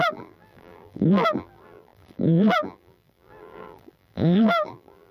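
Goose call blown close by in four separate honks, each starting low and breaking upward in pitch, with short pauses between them.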